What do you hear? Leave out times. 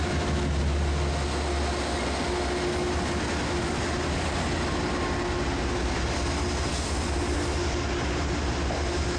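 Metro-North GE Genesis P32AC-DM diesel locomotive drones steadily as it pulls passenger coaches past, wheels rolling on the rails.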